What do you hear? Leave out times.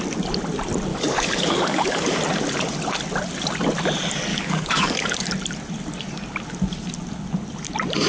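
Water lapping and trickling, with many small scattered clicks and light knocks.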